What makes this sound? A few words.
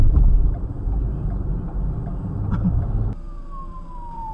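siren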